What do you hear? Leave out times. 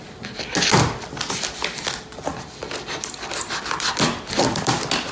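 A cardboard mailing box being torn open by hand: cardboard and tape ripping, flaps pulled back and paper crinkling in irregular rustles.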